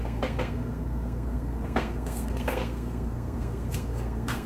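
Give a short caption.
Paper pages of a picture book being turned and handled: several short rustles and soft clicks over a steady low hum.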